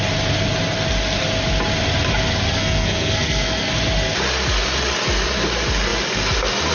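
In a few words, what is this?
stir-frying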